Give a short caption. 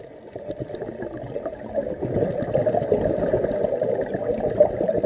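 Scuba breathing heard underwater: regulator exhaust bubbles rushing and gurgling in long swells, with quieter dips between breaths.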